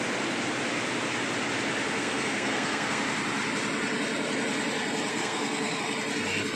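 Rice milling machine running under load, driven by a serviced Yulin two-cylinder diesel engine: a dense, steady mechanical clatter and rumble.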